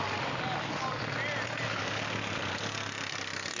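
Snowmobile engines running nearby, a steady low drone under an even rushing noise, with faint voices in the background.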